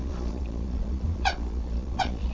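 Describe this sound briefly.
Squeaker in a plush dog chew toy giving a few short, faint, high squeaks as a terrier bites and wrestles it.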